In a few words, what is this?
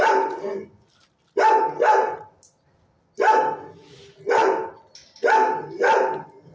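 dog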